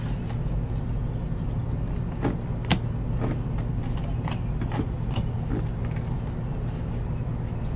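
Trading cards being flipped through by hand: soft irregular clicks and slides of card stock, a sharper snap about two and a half seconds in, over a steady low hum.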